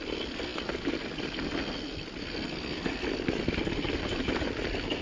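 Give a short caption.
Mountain bike riding down a dirt singletrack, with tyre noise and wind rush heard from a rider-mounted camera. A steady rushing sound with a low rumble, broken by a few short knocks from the bike over the trail.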